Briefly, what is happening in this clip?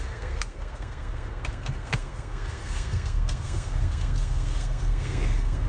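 Steady low rumble with a hiss of background noise, with a few faint clicks.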